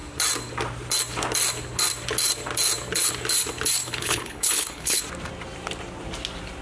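Hand socket ratchet clicking in quick back-and-forth strokes, about three a second, as a bolt is turned. It stops a little after four and a half seconds in, leaving a few fainter clicks.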